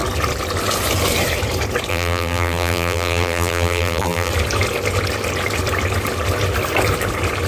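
Spiced tomato-and-yogurt masala gravy simmering in a steel pot, a steady bubbling sizzle, with one light tap about halfway through.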